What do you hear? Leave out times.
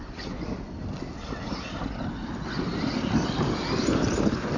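Several electric RC monster trucks racing on a dirt track: motors whining as they speed up and back off, tyres churning dirt, and repeated knocks from bumps and landings, growing louder later on.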